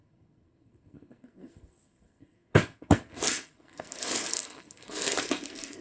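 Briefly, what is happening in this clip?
Handling noise from a large plastic storage container on a carpet.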